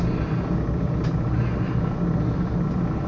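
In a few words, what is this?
machine hum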